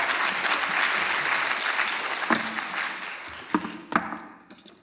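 Audience applauding, dying away over about four seconds. A few sharp knocks come through as it fades.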